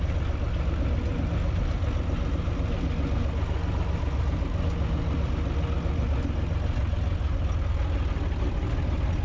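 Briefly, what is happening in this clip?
UTB 445 tractor's four-cylinder diesel engine running steadily as the tractor drives along, heard from inside its cab.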